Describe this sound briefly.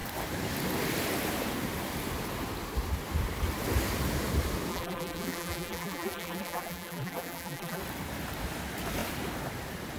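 Wind with small waves washing onto a gravelly lakeshore.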